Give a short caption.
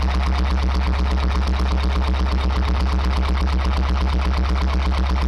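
1927 Petter M type 1½ hp single-cylinder two-stroke stationary engine running on its first run after a complete rebuild, with a fast, even beat of firing strokes.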